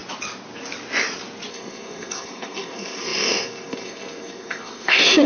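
A person breathing and sniffing faintly, with a few light knocks. Near the end comes a short, loud vocal outburst that falls in pitch.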